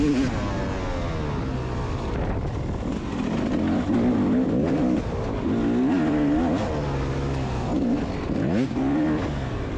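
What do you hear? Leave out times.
A Yamaha 250 cc two-stroke dirt bike engine is worked hard through the throttle while racing off-road.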